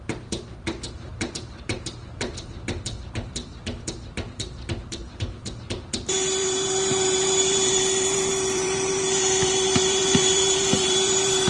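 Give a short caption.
A cat's paw tapping against window glass.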